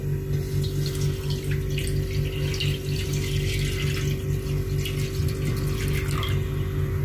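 Full fat milk being poured into a non-stick pan: a faint, irregular splashing and trickling over a steady low hum.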